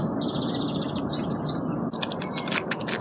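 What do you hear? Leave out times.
Grey squirrel gnawing a nut held in its paws, a long run of small sharp clicks and cracks of teeth on shell close to the microphone, with birds chirping faintly now and then.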